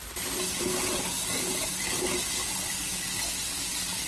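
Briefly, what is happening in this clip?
Water running steadily from a kitchen tap.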